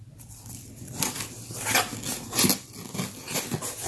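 Cardboard shipping box being opened by hand: flaps pulled back and the packaging handled, an irregular run of rustles and scrapes that starts about half a second in.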